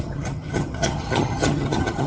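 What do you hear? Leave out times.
A wooden spoon scraping and rubbing against a stainless steel mesh sieve as a thick sauce is pushed through it, in repeated irregular strokes.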